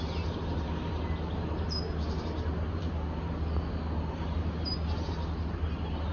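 A steady low motor hum with an even noisy wash over it, and two short high chirps about two and five seconds in.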